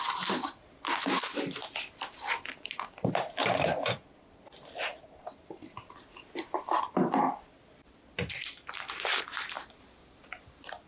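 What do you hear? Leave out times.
Plastic cling film being handled, crinkling and tearing in irregular bursts.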